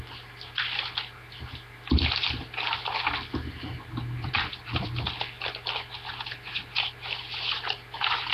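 Sheets of paper rustling and crinkling as they are handled, in irregular bursts with a few soft knocks.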